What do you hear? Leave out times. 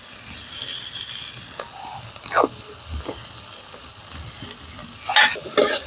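Onion and capsicum frying in oil in a metal wok over a wood fire, a faint steady sizzle with scattered small clicks.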